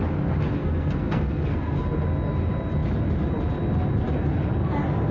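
Tram riding along its street track, heard from inside the car: a steady low rumble of wheels on rail with a few clicks, and a faint high whine that comes in about two seconds in.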